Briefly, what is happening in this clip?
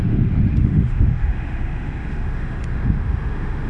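Low, uneven rumble that swells and fades irregularly.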